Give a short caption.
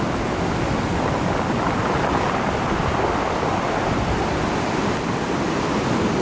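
Ocean surf breaking and washing over rocks in a continuous rush of white noise, with a few louder hissing surges as waves break.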